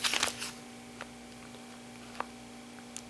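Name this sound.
plastic packaging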